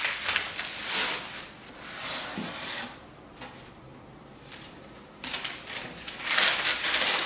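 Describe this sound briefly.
Brown kraft packing paper crinkling and rustling in irregular bursts as rolled-up items are unwrapped by hand.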